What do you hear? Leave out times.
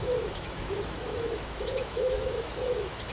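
A pigeon cooing.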